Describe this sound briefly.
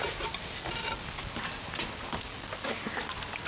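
Footsteps on a tiled path with handling noise from a carried camera: light, irregular clicks and knocks over a low rumble.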